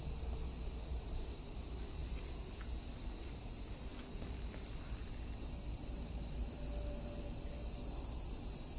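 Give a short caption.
Steady, dense chorus of insects, a continuous high-pitched hiss with no break, over a low rumble.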